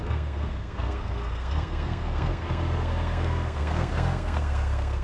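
Old Toyota Land Cruiser jeep's engine running close by, a steady low drone that swells and eases a few times, with a rushing noise over it.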